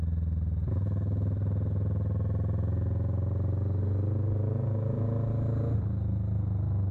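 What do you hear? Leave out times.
Kawasaki Vulcan S 650 parallel-twin engine running under way as the motorcycle is ridden.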